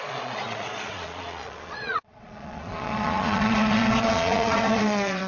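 Renault Clio Cup race car engine easing off, its pitch falling, with a short rising squeal just before the sound cuts off suddenly about two seconds in. Then a louder, steady sound of many tones swells up, peaks and fades away.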